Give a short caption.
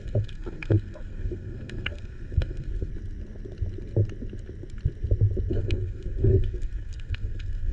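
Underwater sound picked up by a submerged camera over a coral reef.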